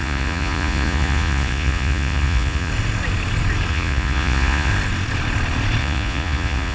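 Honda ATV engine running steadily, a continuous low rumble with an even noise above it.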